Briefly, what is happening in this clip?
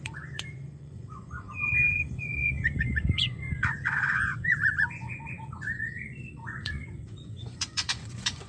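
Female white-rumped shama calling in several bouts of rapid rattling chirps and short whistled notes, with pauses between the bouts and a few sharp clicks.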